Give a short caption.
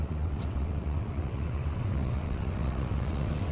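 Steady traffic noise of a busy city road: a continuous rumble of passing motor vehicles.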